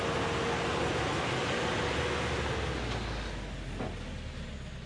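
Loaded logging truck's engine working hard as it climbs a muddy dirt slope, with a steady whine over the engine noise. The sound fades as the truck pulls away, from about three seconds in.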